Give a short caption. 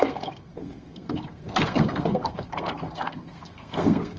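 Water lapping and splashing against a small boat's hull in irregular bursts.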